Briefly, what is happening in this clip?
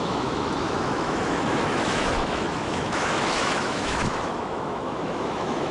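Ocean surf breaking and washing up the beach in a steady, continuous rush, with wind buffeting the microphone.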